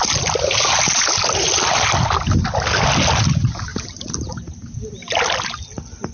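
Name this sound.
water splashing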